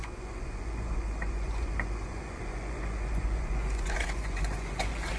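A steady low rumble throughout, with light clattering and knocks of pots and cooking gear being handled in the last couple of seconds.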